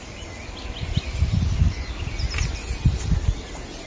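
A few faint bird chirps over steady low background noise, with a run of dull low thumps starting about a second in.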